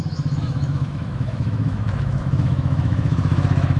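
Motorcycle engine running with a fast, even thrum, growing louder about two and a half seconds in.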